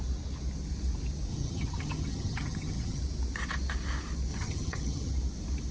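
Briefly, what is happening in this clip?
Metal fork clicking and scraping against a disposable plate of rice and chicken a few times.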